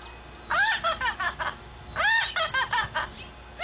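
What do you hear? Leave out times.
Blue-fronted Amazon parrot calling in four quick bouts, each a rapid string of short, pitched notes that rise and fall.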